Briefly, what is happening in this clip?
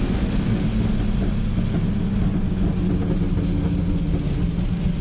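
Single-turbo Mitsubishi 3000GT VR-4's 3.0-litre V6 running loud, heard from inside the cabin while driving, with wind noise.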